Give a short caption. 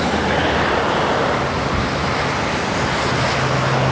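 Distant four-engined Boeing 747-400 jet airliner on landing approach: a steady low jet rumble.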